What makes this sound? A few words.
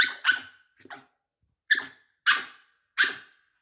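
dog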